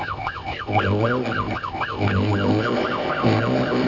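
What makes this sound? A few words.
race car siren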